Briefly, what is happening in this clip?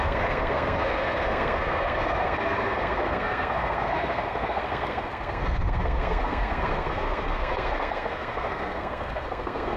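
Diesel train passing at speed, wheels clattering on the rails, the sound slowly fading as it goes by.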